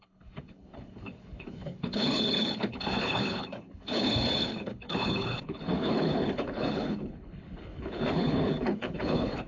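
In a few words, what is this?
roller furler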